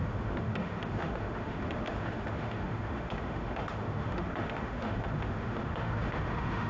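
Rain heard from inside a house: a steady wash of rain noise with irregular sharp ticks of single drops striking nearby. The rush swells slightly near the end as the wind gusts.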